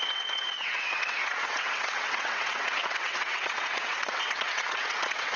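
Audience applauding steadily with many hands clapping. A high held whistle-like tone rides over the clapping at the start, drops in pitch about a second in, and fades.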